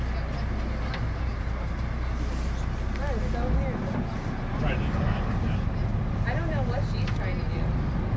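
Boat engine running with a steady low rumble, its deepest part dropping away about halfway through, with faint people's voices over it.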